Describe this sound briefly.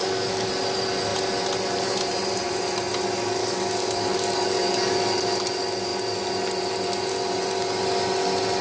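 Large engine lathe taking a heavy cut in a steel hydraulic cylinder head blank with coolant flowing: a steady machine whine under the noise of the tool cutting steel.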